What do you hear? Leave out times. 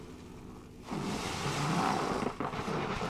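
A lather-soaked car wash sponge squeezed by gloved hands, two wet, squelching squeezes with foam and water pressed out.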